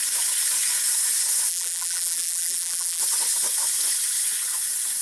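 Hot oil and tomato paste sizzling hard in a frying pan just after a splash of broth has been poured in: a steady, loud hiss with fine crackling, easing a little toward the end.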